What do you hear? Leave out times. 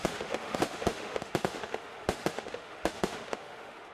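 Hallmark Darkside 79-shot firework barrage firing continuously.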